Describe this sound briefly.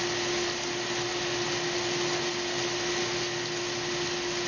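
CNC cylindrical grinder running during straight grinding of a steel shaft: a steady hiss of the spinning grinding wheel and splashing coolant, over a constant machine hum.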